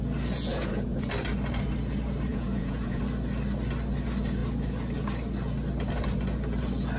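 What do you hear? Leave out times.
A plastic slotted spatula stirring and scraping a thick cream sauce in a metal pot, with soft scrapes and a few light taps, over a steady low hum.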